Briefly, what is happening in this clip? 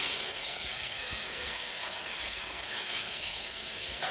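Cockatiel chicks hissing in the nest box: a steady, breathy high hiss that swells in a few short pulses.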